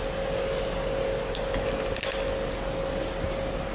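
A few faint clicks and taps of a smartphone being handled and tapped, with a small cluster about two seconds in, over a steady faint hum in a quiet room.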